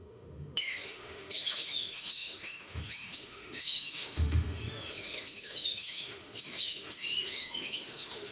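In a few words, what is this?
tap water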